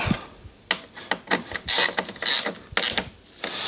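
A screwdriver turning the mounting screws of an aftermarket car door striker, making a string of short, irregular clicks and scrapes. The striker is being adjusted because the door would not close once it was tightened down.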